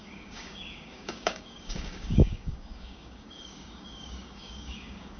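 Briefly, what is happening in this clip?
Blue jay flying off a feeder dish: a few sharp clicks.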